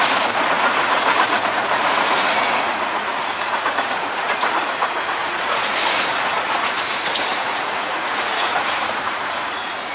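A CSX freight train of high-sided open-top cars rolling past with a steady rush of wheels on rail. Clickety-clack of wheels over rail joints comes in clusters about four seconds in and again around seven seconds.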